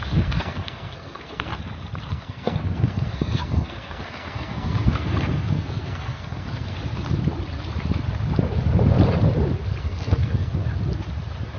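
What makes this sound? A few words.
wind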